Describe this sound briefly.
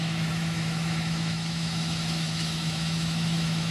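Combine harvester running while it cuts and unloads wheat: a loud, steady machinery hum of constant pitch under a wash of threshing noise.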